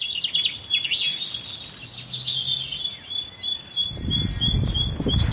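Birds chirping and singing, repeated short high chirps and trills, with a low rumble coming in about three and a half seconds in.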